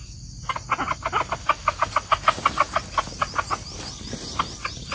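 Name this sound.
junglefowl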